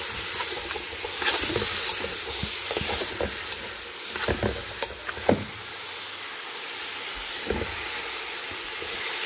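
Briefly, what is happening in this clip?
Squash greens and squash blossoms sizzling in a large aluminium pot while a metal spoon stirs them, scraping and clicking against the pot at irregular moments.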